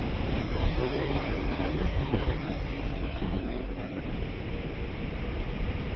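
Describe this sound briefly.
Airflow rushing past a camera riding on a 3.6 m RC glider in flight.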